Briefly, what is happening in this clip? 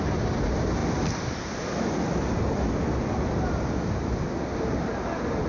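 Steady rushing of river whitewater in and below a rapid, heard from a raft.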